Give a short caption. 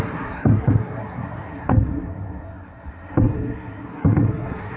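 Aerial fireworks shells bursting overhead: about seven sharp booms at irregular intervals, each with a short echo after it.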